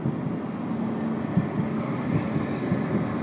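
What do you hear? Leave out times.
CAF Urbos 100 tram approaching on street track.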